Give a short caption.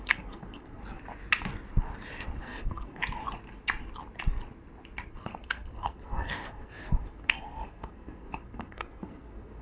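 Close-up eating sounds: biting and chewing sauce-coated fried chicken drumsticks, with many short wet clicks and smacks throughout. A few longer hiss-like noises stand out.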